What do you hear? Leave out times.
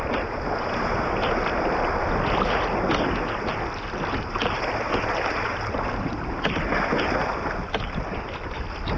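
Choppy sea water splashing and slapping against a sea kayak, with wind buffeting the microphone, steady and ongoing with many small splashes.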